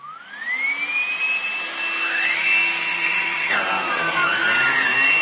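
Hoover Blade+ cordless stick vacuum running with a high motor whine. Near the start the whine dips sharply in pitch and climbs back to a steady high pitch over about two seconds, around when the brush roller is switched on. From about three and a half seconds in, the sound wavers as the head is worked over carpet.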